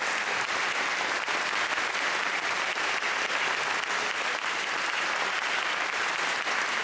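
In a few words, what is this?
applause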